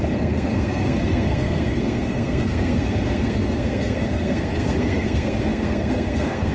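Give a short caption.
Loaded container flat wagons of a long freight train rolling steadily past at close range: a continuous low rumble of wheels on rail with scattered clicks.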